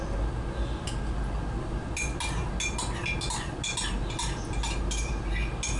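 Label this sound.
spoon and mug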